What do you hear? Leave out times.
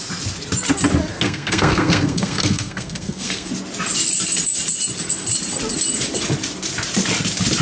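Small dogs whining and whimpering, eager to be fed, over a run of short sharp clicks and taps.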